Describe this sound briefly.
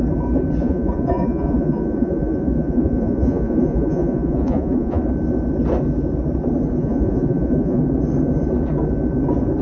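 Ohmi Railway electric train running along the track, heard from the cab: a steady rumble with scattered sharp wheel clicks over rail joints and a thin steady high whine.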